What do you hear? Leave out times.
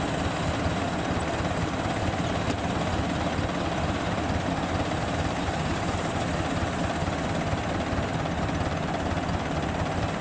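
Yanmar YH85 rice combine harvester running steadily under load while cutting and threshing lodged rice.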